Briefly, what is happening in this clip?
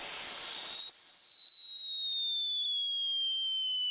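Ground fireworks: hissing as one burns.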